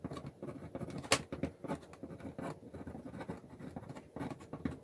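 Ballpoint pen scratching across paper as a line of letters and numbers is written out, in short irregular strokes, with one sharp click a little over a second in.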